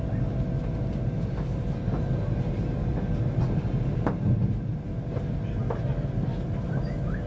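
Steady low rumble inside the passenger cabin of a CRH Harmony high-speed train pulling out of a station, with a faint steady hum of tones over it and a few sharp clicks from the wheels.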